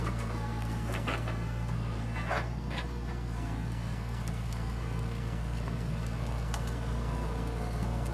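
Mini excavator's diesel engine running steadily as the machine tracks forward on its newly refitted, grease-tensioned track chains, with a few sharp clanks in the first three seconds.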